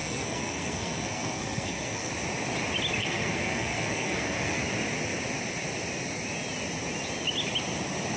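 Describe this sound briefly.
Outdoor ambience.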